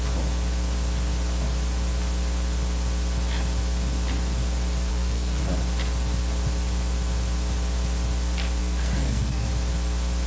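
Steady electrical mains hum with hiss from an open sound system, broken by a few faint clicks.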